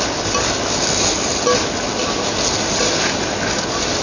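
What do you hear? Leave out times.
A hand in a plastic glove mixing moist shredded chicken and vegetable filling in a glass bowl: a steady rustle and squish of glove and filling, with a few light knocks against the bowl.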